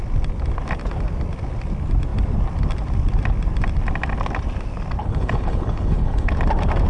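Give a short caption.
Wind buffeting the microphone of a handlebar-mounted camera on a mountain bike descending rough grassy ground, with the tyres rumbling over the turf and frequent rattles and clicks from the bike.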